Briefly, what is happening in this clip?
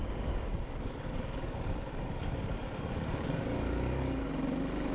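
Motorcycle being ridden on the road, the engine running under wind and road noise.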